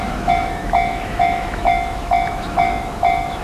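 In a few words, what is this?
level crossing bell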